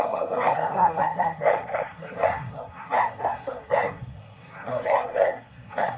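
Dog barking repeatedly, about a dozen short barks in quick runs.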